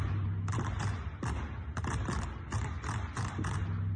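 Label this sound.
basketball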